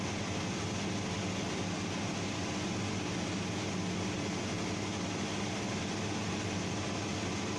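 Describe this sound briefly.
Cessna 172D's six-cylinder Continental O-300 engine and propeller running steadily in flight, heard from inside the cockpit as a loud, even drone.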